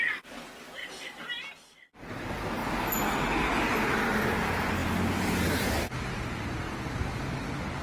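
City street traffic noise: a steady wash of passing cars and engine hum beside a road, starting abruptly about one and a half seconds in. Before it, quieter indoor sounds with a few brief voice-like sounds.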